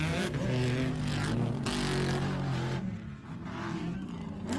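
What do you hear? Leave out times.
Off-road race trucks and buggies running hard on a dirt course, their engines revving up and down as they accelerate through the turns.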